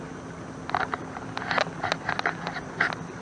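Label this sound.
bird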